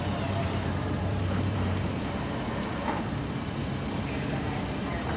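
A 2012 CAT TH407 telehandler's diesel engine running steadily. Its deepest hum drops away about two seconds in, and there is a light click a second later.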